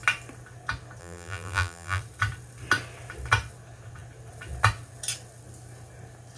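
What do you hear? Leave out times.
About a dozen small, irregular clicks and taps of hard plastic as fingers work the battery wires into the plastic battery compartment of a model car chassis.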